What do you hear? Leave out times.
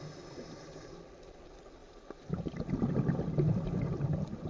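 Scuba diver breathing through a regulator underwater: a short faint hiss on each inhale.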